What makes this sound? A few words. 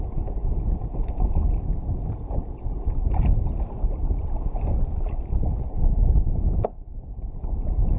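wind noise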